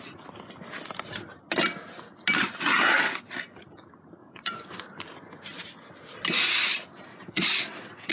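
A long-handled tool scraping and knocking across the firebrick floor of a wood-fired oven as wood and glowing embers are pushed to the back of the fire, with coals clinking. It comes as a few sharp knocks and several short scrapes, the longest about two and a half seconds in and again about six and a half seconds in.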